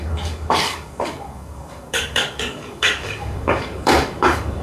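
Metal spoon scraping and tapping against a ceramic plate as it stirs dry gram flour and other powders together, in a quick, irregular series of short strokes.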